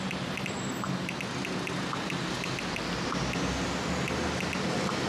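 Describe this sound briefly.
Steady city ambience: a distant traffic rumble with a low hum.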